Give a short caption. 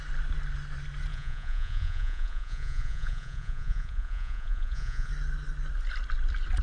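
Muffled water sloshing and rumbling, picked up by a camera in a waterproof housing worn under a diver's neoprene hood while the diver swims at the surface in shallow water.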